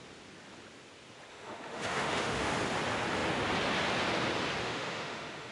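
Ocean surf breaking on a rocky shore: a faint wash of water, then a louder crash of a breaking wave comes in suddenly about one and a half seconds in, holds for a few seconds, and falls away near the end.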